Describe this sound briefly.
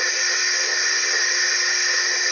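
Foredom bench lathe spinning a core drill with a wet stone held against it, grinding the stone round: a steady high-pitched whine.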